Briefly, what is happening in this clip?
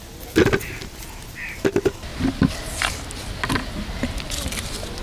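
Cassava roots knocking and thudding as they are dropped one by one into a plastic bucket, about half a dozen separate knocks.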